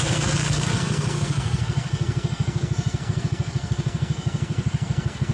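Komatsu PC120 hydraulic excavator's diesel engine running with a steady low beat. About one and a half seconds in, the heavier noise eases and the engine settles into a lighter, even chugging.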